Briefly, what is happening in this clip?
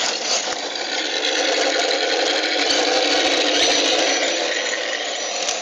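Brushless Tamiya TXT-2 RC monster truck driving on gravel.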